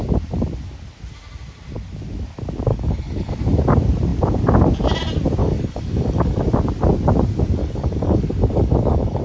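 Zwartbles sheep bleating twice, short and high, once just after the start and again about five and a half seconds in. Underneath runs a dense crackling rustle that grows louder in the second half.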